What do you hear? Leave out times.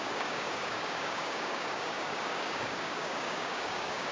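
Heavy rain pouring down steadily, a dense even hiss. A few faint sharp ticks sound through it.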